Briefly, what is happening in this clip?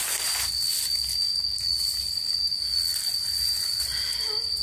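A steady, high-pitched insect trill runs throughout.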